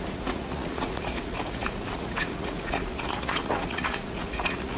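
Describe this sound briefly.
Eating sounds: a person chewing food, with many small, crisp crunches and clicks following one another.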